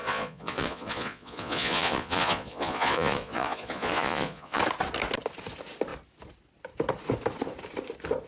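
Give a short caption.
Clear plastic organiser bins being handled, knocked and set down on a countertop, with cloths and sponges rustling as they are packed in. The knocks and crinkles come at irregular moments, with a few sharper knocks.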